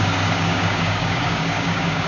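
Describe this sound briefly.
A homemade magnet engine rig driven by a small 12 V electric motor, its crankshaft and flywheels spinning, running steadily with an even hum and whirr.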